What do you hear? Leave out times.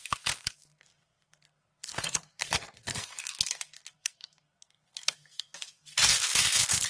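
Clear plastic parts bags and a paper instruction sheet crinkling as hands handle them and open the bags.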